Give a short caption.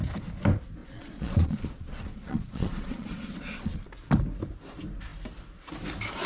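Irregular knocks and bumps with rustling, from books, papers and boxes being handled and moved.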